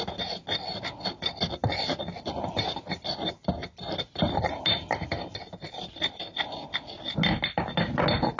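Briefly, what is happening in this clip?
Granite pestle grinding crushed garlic around the inside of a new black granite Cole and Mason mortar: a continuous stone-on-stone scraping rasp as the garlic is worked up the sides to season the stone.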